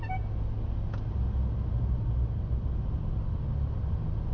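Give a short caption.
Steady low road rumble of a car driving at highway speed, heard from inside the cabin.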